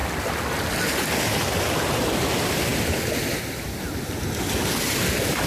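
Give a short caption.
Sea waves washing around the camera, with wind rumbling on the microphone.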